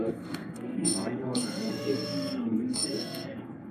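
OpenROV 2.8's brushless thruster motors spinning in air: a high-pitched electric whine that chirps briefly about a second in, holds for about a second in the middle, and chirps again near three seconds, under indistinct voices.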